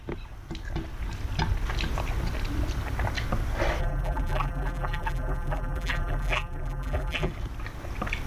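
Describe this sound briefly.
A person eating close to the microphone.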